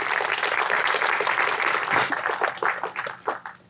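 Audience applauding, a dense patter of many hands clapping that thins out and dies away about three seconds in.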